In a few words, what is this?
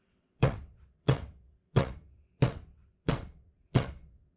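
hammering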